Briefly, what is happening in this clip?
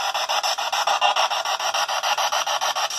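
A handheld P-SB7 spirit box sweeping through radio frequencies: loud, steady hissing static, finely chopped as it scans, with no low end. The uploader marks it as holding faint EVP voices: an unknown female, an unknown male and low whispering.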